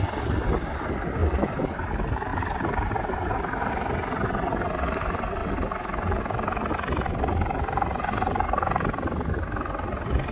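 Helicopter flying overhead, a steady rotor and engine noise, with wind rumbling on the microphone.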